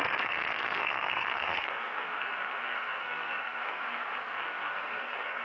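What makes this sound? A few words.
static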